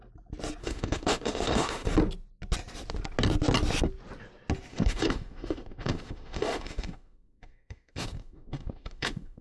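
Handling noise from a camera being moved and set down: irregular scraping, rustling and sharp knocks against the microphone for several seconds, then a few separate knocks near the end.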